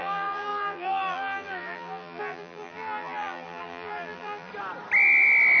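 Rugby referee's whistle: one long, steady blast near the end, blown at a scrum to award a penalty. Before it, players shout at the scrum.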